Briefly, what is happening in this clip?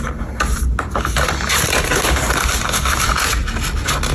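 Paper banknotes rustling and crinkling as they are handled and slid into a translucent plastic binder envelope, with irregular small clicks and taps.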